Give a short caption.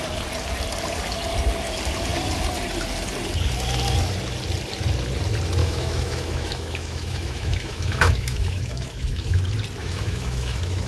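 Garden pond water feature trickling and splashing steadily.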